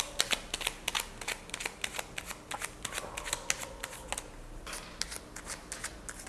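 A deck of tarot cards being shuffled by hand: a quick, irregular run of small card snaps and slaps, with a brief pause about four and a half seconds in before the shuffling resumes.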